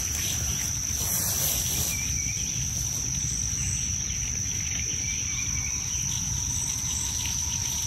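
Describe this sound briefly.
Steady, faint, high-pitched drone of summer insects.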